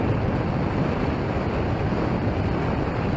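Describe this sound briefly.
Heewing Ranger T1 electric RC plane in flight: wind rushing over the onboard camera's microphone, with the electric motor and propeller whine as a steady tone underneath.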